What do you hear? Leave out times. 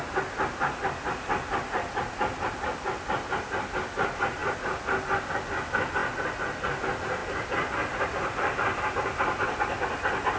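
Two Victorian Railways K class 2-8-0 steam locomotives double-heading up a grade under load, their exhaust beats in a steady, rapid chuffing rhythm.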